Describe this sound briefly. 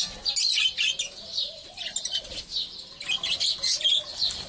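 Small parrots chirping: many short, high chirps in quick clusters, with brief pauses between.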